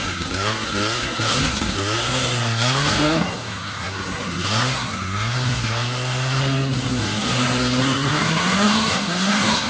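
Vintage Ski-Doo snowmobile's two-stroke engine revved in repeated short blips, then pulling away and running with its pitch climbing as it picks up speed.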